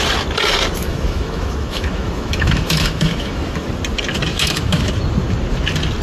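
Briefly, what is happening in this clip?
Scattered metallic clicks and clinks as the controls of a self-service chemical-toilet emptying and cleaning station are worked.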